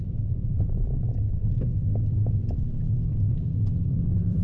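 Steady low rumble of engine and road noise inside a moving car's cabin. A brief hiss comes near the end.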